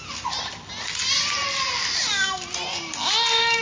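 A small child's high-pitched, wordless voice, wavering cries or coos in a hospital ward. One call slides down in pitch midway, and a held note comes near the end.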